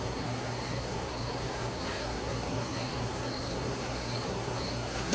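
A baseball bat strikes a dried soup bean once near the end with a single sharp click. Behind it, insects chirp in a steady, repeated pattern over a low hum.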